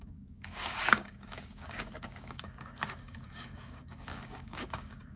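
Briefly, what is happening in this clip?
Hands handling oil pastel sets and their cardboard box: scattered clicks and taps of sticks and box parts.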